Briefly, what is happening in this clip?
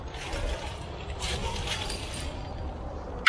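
Climbing gear clinking and scraping against rock while the climber moves.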